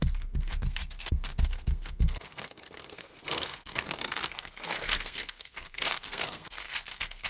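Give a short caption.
Silicone spatula stirring and pressing crumbly cookie dough in a glass bowl, with scraping and soft knocks against the bowl.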